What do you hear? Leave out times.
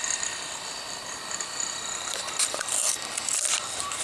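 Handling noise from a handheld camera.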